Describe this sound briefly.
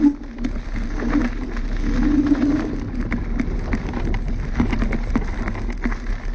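Dualtron Thunder electric scooter riding over a rough dirt and gravel track: the tyres crackle and click on the stones and the scooter rattles over the bumps. A low steady hum runs underneath.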